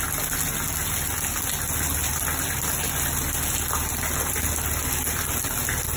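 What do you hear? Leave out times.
Steady rain falling on shrub leaves and lawn: an even hiss with a few sharper ticks of single drops.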